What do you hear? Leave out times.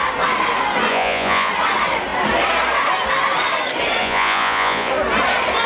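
A large crowd shouting and cheering, many voices at once in a continuous din.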